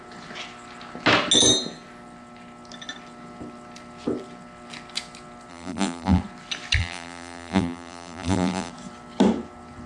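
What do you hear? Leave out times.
Scattered metal clinks and knocks as a wrench and steel hydraulic fittings are handled on a workbench while a fitting is fitted to a hydraulic cylinder.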